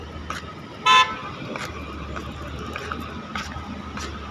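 A car horn gives one short toot about a second in, over the steady rumble of jammed, slow-moving traffic.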